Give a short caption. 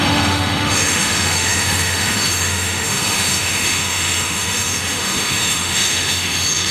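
Freight train of boxcars, covered hoppers and tank cars rolling past, its wheels squealing in several high steady tones over the rumble and clatter of the cars.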